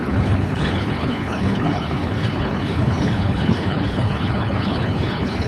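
Steady outdoor background noise, mostly a low even rumble with no distinct events.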